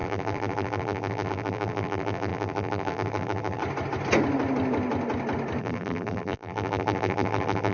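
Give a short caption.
Small boat's engine running steadily with a fast, even chatter.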